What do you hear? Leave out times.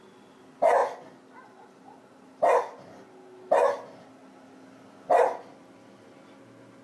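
Shiba Inu barking repeatedly.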